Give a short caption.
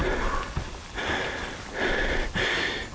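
A hiker breathing hard from the exertion of the climb.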